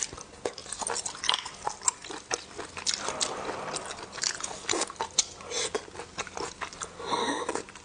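Close-miked eating of spicy river snails: wet mouth clicks and chewing throughout, with a longer noisy stretch about three seconds in and another near the end.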